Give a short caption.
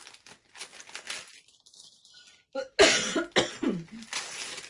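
Tissue paper crinkling and rustling as a small wrapped figurine is unwrapped by hand.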